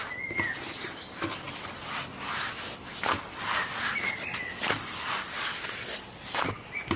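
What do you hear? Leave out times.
Pizza dough being pressed and stretched by hand and slapped down on a wooden board.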